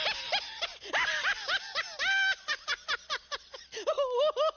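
A person laughing hard and high-pitched, in quick repeated 'ha-ha' bursts of several a second, with one longer squeal about two seconds in.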